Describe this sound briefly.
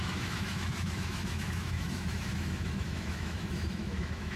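Railway wagons rolling past in a steady low rumble, with the clickety-clack of wheels over rail joints, heard from inside a car.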